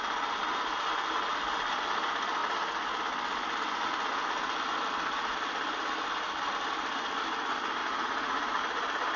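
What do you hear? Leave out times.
Longarm quilting machine stitching continuously: a steady, even mechanical running sound with no pauses or changes in pace.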